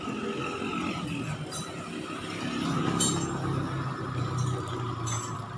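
Roadside traffic: a vehicle engine rumbles, swelling around the middle, with a few sharp metallic clinks.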